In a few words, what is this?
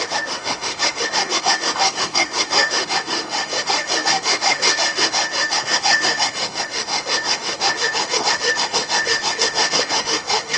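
hand saw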